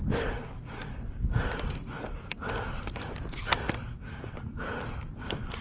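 Footsteps swishing through dry grass at a steady walking pace, with a person's heavy breathing and a few sharp clicks.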